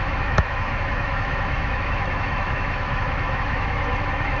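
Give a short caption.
Steady rushing noise inside a vehicle cab with a CB radio switched on.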